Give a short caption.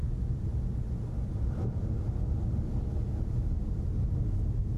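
Breaking ocean surf.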